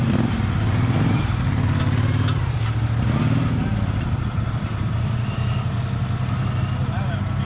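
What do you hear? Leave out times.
Small engine of a modified off-road lawn tractor revving up and down under load as it climbs over rocks, its pitch rising and falling repeatedly.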